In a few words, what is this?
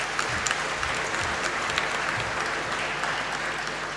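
applause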